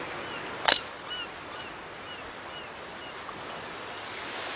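Steady outdoor hiss with faint high chirps repeating about twice a second, and a single short, sharp crack about a second in that stands out loudly above it.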